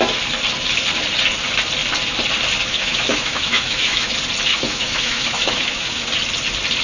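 Empal (boiled beef) pieces frying in hot oil in a wok, a steady sizzle. A few light clicks of a metal slotted spatula against the wok.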